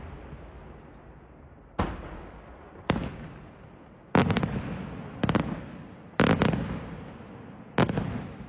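Aerial firework shells bursting in steady succession: about eight sharp bangs roughly a second apart, each followed by a rolling echo that dies away.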